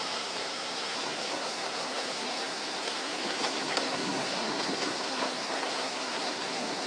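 Rain falling steadily during a thunderstorm: an even hiss, with a couple of faint ticks about halfway through.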